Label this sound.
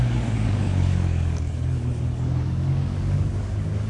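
road traffic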